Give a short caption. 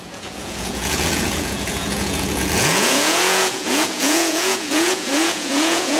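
Rock bouncer's engine revved hard again and again as the buggy claws up a rocky hill.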